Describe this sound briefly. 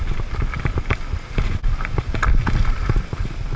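Mountain bike riding over a dirt singletrack: tyres rumbling on the dirt, with irregular rattles and knocks from the bike as it crosses bumps and roots.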